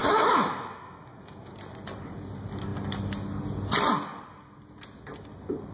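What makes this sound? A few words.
impact wrench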